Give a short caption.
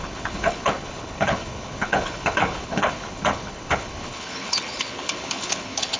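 A hand tool scraping and tapping rust off a Mazda MX-5's steel underbody.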